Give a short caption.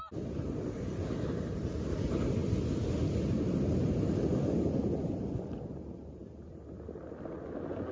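Surf breaking and washing up a pebble beach: a steady rush that swells, eases off and builds again.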